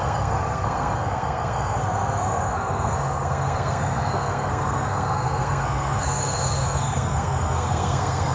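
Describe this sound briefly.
Radio-controlled model biplane's engine in flight.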